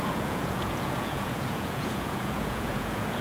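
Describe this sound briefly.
Steady outdoor ambience: a low, even rumbling wash with no clear source, with a few faint, brief high bird chirps scattered through it.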